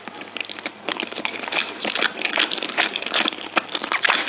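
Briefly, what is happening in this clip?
Close-miked mouth sounds of a person eating chicken chow mein noodles: wet chewing with many quick clicks and some crunching of the vegetables.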